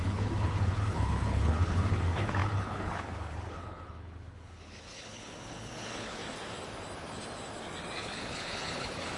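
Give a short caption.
Dubbed-in garbage truck sound: a heavy truck engine running with its reversing alarm beeping at a steady rate.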